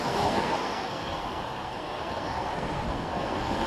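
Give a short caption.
Ocean surf washing steadily on the beach, with wind buffeting the microphone.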